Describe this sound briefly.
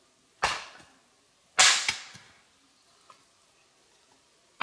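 Axe strikes splitting wood on a chopping block.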